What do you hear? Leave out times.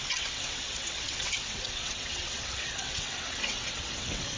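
Samosas deep-frying in hot oil in a metal pan: a steady bubbling sizzle with scattered sharp crackles and pops.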